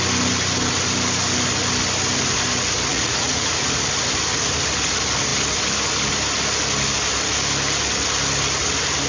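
Waterfall: white water pouring over rocks into a pool, a steady, even rush. A low hum sits underneath, clearer at the start and again near the end.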